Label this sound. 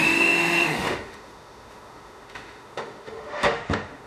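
hand blender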